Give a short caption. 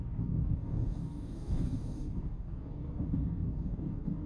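A person snoring in a sleeper-train berth.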